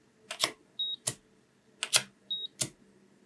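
A coating-thickness gauge probe set down and lifted on a calibration foil over a steel reference block, making light clicks, with a short high beep from the LEPTOSKOP gauge as each reading is recorded. The beep comes twice, about one reading every second and a half.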